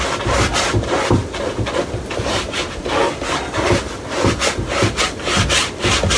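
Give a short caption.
Paintbrush scrubbing paint onto a stretched canvas.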